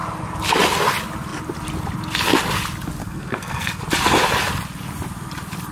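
Muddy ditch water being bailed with a plastic bucket: four splashing scoop-and-throw strokes, about one every second and a half to two seconds.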